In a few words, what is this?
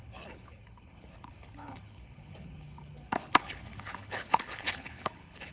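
handball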